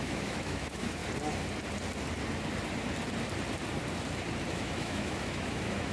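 Heavy rain pouring steadily, heard as an even hiss.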